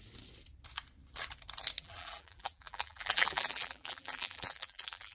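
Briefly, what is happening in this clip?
Foil wrapper of a trading-card pack being torn open and crinkled by hand: a run of irregular crackles and rips with short pauses.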